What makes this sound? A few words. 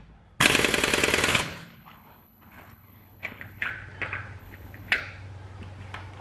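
impact wrench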